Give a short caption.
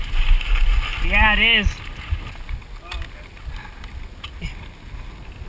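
Giant Reign full-suspension mountain bike ridden fast down a dirt singletrack: tyres rolling over dirt and loose rock with the bike rattling, and wind buffeting the microphone as a rough low rumble.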